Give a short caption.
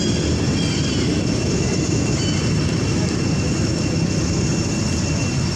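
Outdoor forest ambience: a steady low rumble under a faint high, even drone.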